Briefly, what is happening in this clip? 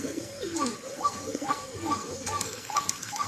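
Domestic pigeons cooing, low falling coos repeated again and again.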